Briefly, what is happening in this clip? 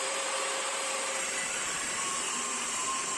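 Benchtop table saw running steadily under load, its blade ripping a thick wooden plank lengthwise. This is one of several passes to resaw it into two boards.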